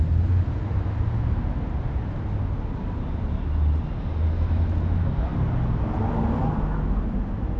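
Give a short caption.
City street traffic.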